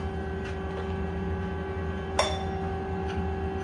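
Steady machine hum of a CNC lathe, holding a few fixed tones, with a single sharp metallic clink about two and a half seconds in that rings briefly.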